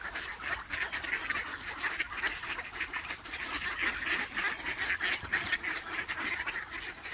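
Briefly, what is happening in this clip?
A large flock of mallards on the water quacking and calling all at once, a dense, continuous din of overlapping voices.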